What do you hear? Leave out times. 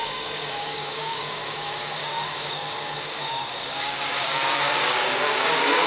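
Quadcopter's electric motors and propellers buzzing in flight: a high, whining drone whose pitch wavers up and down as the motors change speed.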